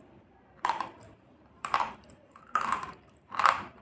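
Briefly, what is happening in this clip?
Slate pencil being bitten and chewed: a series of sharp, dry crunches, with softer chewing between.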